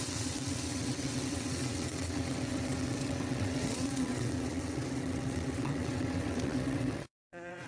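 Water poured into a hot wok of stir-fried chicken sizzling and bubbling hard, with a steady low hum underneath. The sound cuts off abruptly near the end.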